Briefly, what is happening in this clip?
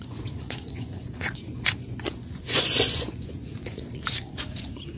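Someone eating rice and adobo by hand, close to the microphone.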